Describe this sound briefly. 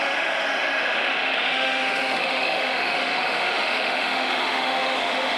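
Hydraulic pump and electric motors of a radio-controlled Liebherr 970 excavator model running steadily under load as its log grapple works, a constant whine whose pitch drifts slowly up and down.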